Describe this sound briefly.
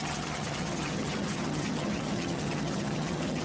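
Arena crowd applauding, a steady, dense clapping noise with crowd voices under it.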